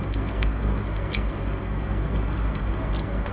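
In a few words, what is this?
tweezers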